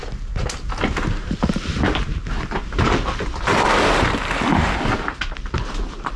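Footsteps crunching over a loose gravel-and-rock floor, in an irregular run of crunches. A louder noisy scrape lasting under a second comes a little past halfway.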